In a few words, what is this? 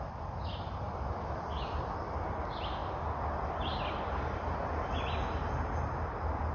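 bird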